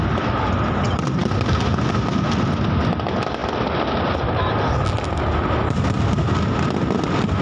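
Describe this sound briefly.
Aerial fireworks shells bursting overhead in a dense, continuous barrage of overlapping loud bangs and crackles, with no pause.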